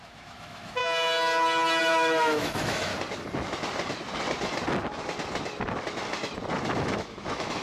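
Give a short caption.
A WDG diesel locomotive's horn sounds two long chord blasts.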